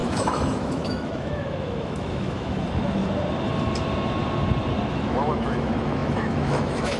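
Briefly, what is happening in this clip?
Steady highway traffic noise with indistinct voices of people nearby.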